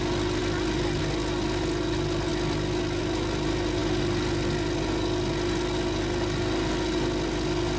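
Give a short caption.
An engine on board the boat idles with a steady, unchanging hum.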